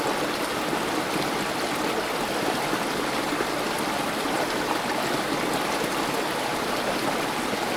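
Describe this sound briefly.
Creek water trickling over rocks in a small cascade into a pool, a steady, unbroken sound of running water.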